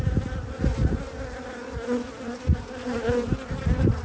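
Honey bees buzzing close up around a queen clip: a steady droning hum, with dull low bumps of handling and one sharp knock about two and a half seconds in.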